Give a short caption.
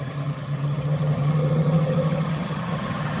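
Porsche 911 flat-six engines as the cars pull away one after another, revs climbing and falling through gear changes.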